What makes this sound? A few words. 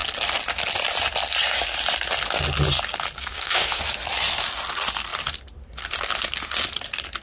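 plastic wrapper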